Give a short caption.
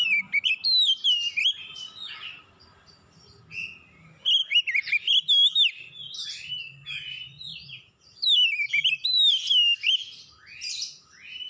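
Oriental magpie-robin singing in about seven loud bursts of varied whistled phrases, with notes sweeping up and down and quick rising notes, separated by short pauses.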